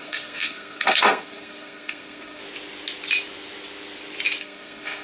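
Light clicks and taps of small plastic and metal parts as the electromagnet coil of a CO2 solenoid valve is fitted onto the valve's stem and body: a cluster of clicks about half a second in, then a few scattered ones.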